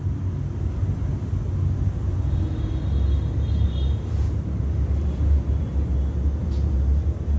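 Bajaj Platina 110's single-cylinder engine idling with a steady low rumble, with a couple of faint clicks.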